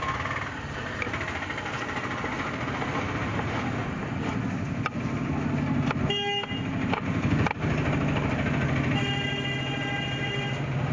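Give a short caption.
Busy street traffic: a steady din of engines and motorcycles.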